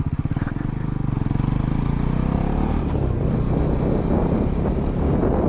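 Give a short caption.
Bajaj Pulsar NS400Z's single-cylinder engine pulling as the bike gathers speed.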